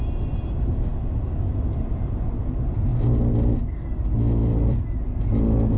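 Steady road and engine rumble inside a Mazda MX-5 (ND) roadster's cabin at expressway speed. In the second half, three short low buzzing hums, each about half a second long and about a second apart, come in over it.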